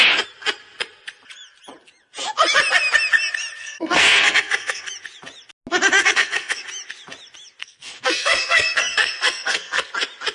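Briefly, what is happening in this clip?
People laughing in rapid, repeated bursts, in several separate stretches broken by short gaps, with a few sharp louder sounds among them.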